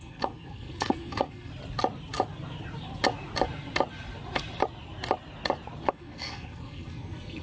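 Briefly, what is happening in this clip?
Cleaver chopping long beans on a wooden cutting board.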